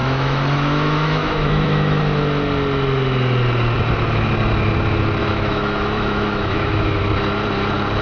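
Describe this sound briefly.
MV Agusta Brutale 800's three-cylinder engine under way on a downhill run, its revs rising and falling several times with throttle and gear changes.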